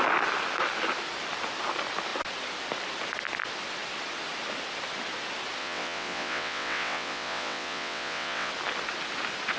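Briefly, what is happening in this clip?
Steady hiss with a few short bursts of rustling and crackling.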